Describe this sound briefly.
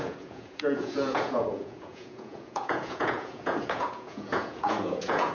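Table tennis rallies: the ball clicking quickly off bats and table, in runs of strikes with short pauses between points.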